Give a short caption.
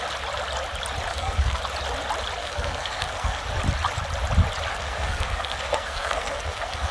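Shallow creek flowing over a stony riffle: a steady rush of running water, with uneven low rumbling underneath.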